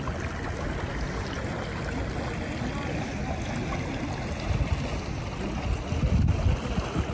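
Shallow stream running over stones, a steady rush of water. Gusts of wind buffet the microphone in the second half, the strongest about six seconds in.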